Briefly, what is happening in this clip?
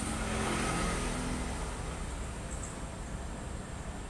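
Road traffic going by.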